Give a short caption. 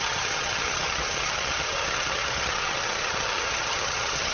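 Cordless 20 V impact wrench hammering on the central driveshaft nut at a Volkswagen Passat's front wheel hub. It runs in bursts with short pauses.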